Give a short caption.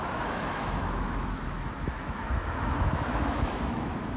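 Road traffic on a city street: several cars pass one after another, each a swell of tyre and engine noise that rises and fades.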